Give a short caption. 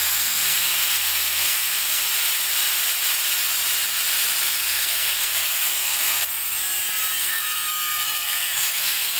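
Handheld angle grinder cutting steel rod with an abrasive disc: a loud, steady, high hissing screech of the disc on the metal, changing briefly a few times as the cut shifts.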